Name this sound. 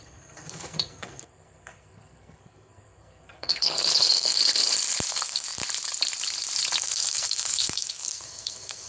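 frying food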